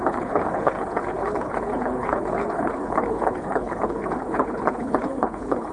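Scattered hand clapping from a crowd, irregular claps several a second, over a low murmur of crowd chatter.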